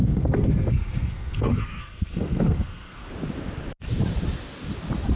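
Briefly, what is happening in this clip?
Wind buffeting a GoPro's microphone in a storm, a loud uneven rumble that rises and falls in gusts, with scattered short knocks and splashes of steps through shallow floodwater.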